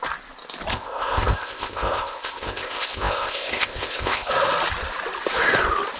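A man's heavy, rapid breathing as he hurries on foot through scrub, over low footfalls and brush scraping.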